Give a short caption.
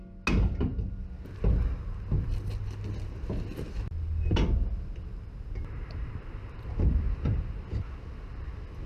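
Hand tools clinking and knocking on the metal bolts and housing of a Toyota 7.5-inch IFS front differential as it is unbolted and worked loose, in scattered sharp clicks.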